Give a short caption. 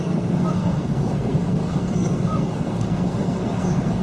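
32-foot cabin cruiser's engine running steadily underway, a constant low hum with water washing along the hull.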